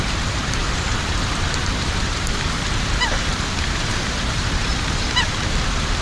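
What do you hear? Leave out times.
Steady low rumble of wind and rain.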